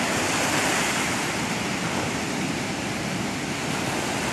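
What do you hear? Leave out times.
Ocean surf.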